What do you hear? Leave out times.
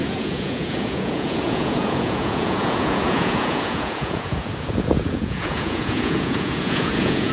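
Small ocean surf breaking and washing up the beach, with wind buffeting the microphone.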